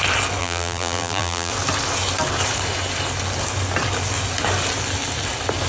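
Pancit noodles in sauce sizzling in a hot pan as they are stirred and tossed, with a few light clicks of the stirring utensil.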